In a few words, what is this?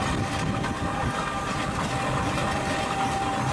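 steam engine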